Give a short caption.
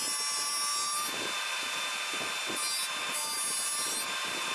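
SuperMax drum sander running with a steady whine, sanding a birch crotch slab flat as the conveyor feeds it under the drum.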